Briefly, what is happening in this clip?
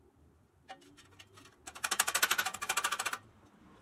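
Ball-peen hammer tapping quickly on the thin pressed-steel chassis plate of a 1930s Kingsbury wind-up toy car, held against a bench vise to work a bent tab.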